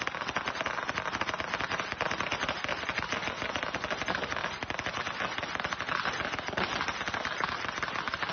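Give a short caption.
A long string of firecrackers going off in a rapid, continuous crackle of bangs.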